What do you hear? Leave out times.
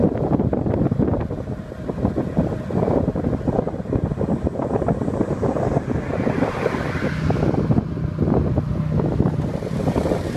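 Wind buffeting the microphone and road rumble from riding in an open tuk-tuk at speed.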